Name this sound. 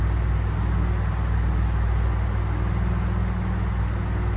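kitten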